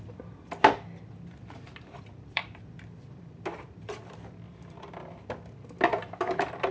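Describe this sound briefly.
Hand-cranked Cuttlebug embossing machine.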